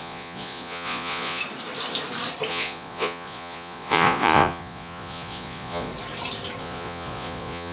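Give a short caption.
Kitchen tap running into the sink while hands and utensils are washed, with a few knocks of kitchenware against the sink.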